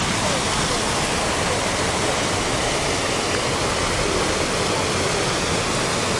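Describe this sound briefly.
Water running down a small stepped rock cascade in a stream channel.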